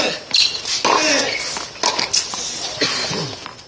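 A tennis point: a serve followed by a short rally, heard as several sharp racket-on-ball hits at uneven spacing, with short falling vocal cries after some of the hits. The sounds die away near the end as the point finishes.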